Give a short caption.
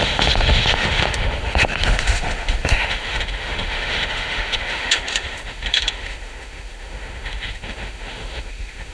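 Wind buffeting the microphone on a small fishing boat on open water, with the rumble of boat and water noise underneath.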